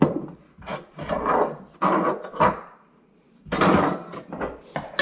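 Metal cutlery clinking and scraping against a ceramic bowl while eating: a sharp clink just after the start, a run of scrapes, a brief pause, then louder scrapes about three and a half seconds in.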